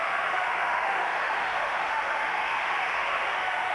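Arena crowd noise: a steady wash of many voices shouting from the stands, with no single voice standing out.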